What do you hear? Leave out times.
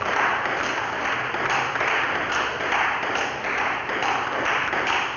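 Table tennis rally of forehand strokes: a celluloid ping-pong ball clicking off the paddles and bouncing on the table in a quick, steady rhythm, over a constant hiss.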